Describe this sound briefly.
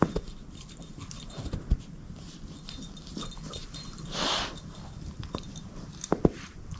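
A dog chewing and gnawing on a plush and rope stocking toy.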